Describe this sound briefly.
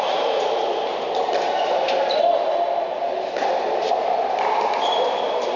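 Pickleball rally.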